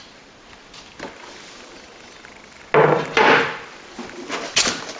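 A metal 3D-printer frame set down on a wooden table: two sharp knocks about three seconds in, then rustling and a few sharp clicks from hands rummaging in the cardboard box.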